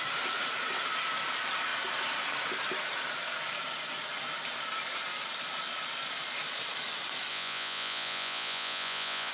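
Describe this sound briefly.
Model railway train running along the track: a steady rolling hiss.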